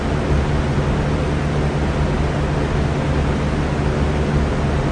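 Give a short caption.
Electric fan running steadily: a constant rush of moving air with a low, even motor hum underneath.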